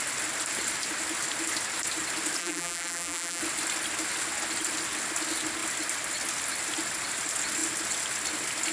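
Steady rain falling, with water dripping off a roof edge in scattered ticks; one sharper drip comes a little under two seconds in.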